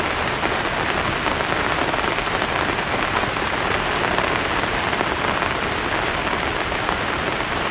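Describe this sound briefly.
Heavy rain falling steadily, a dense patter of drops on surfaces.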